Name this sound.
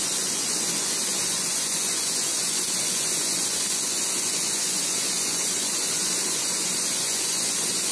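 hiss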